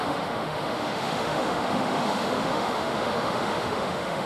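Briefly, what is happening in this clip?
Wind and sea waves, with wind buffeting the microphone, as a steady rushing noise that swells and eases.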